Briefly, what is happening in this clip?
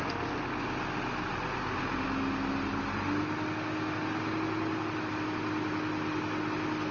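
Diesel engine of small earthmoving machinery running.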